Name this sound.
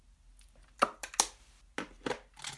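handling noise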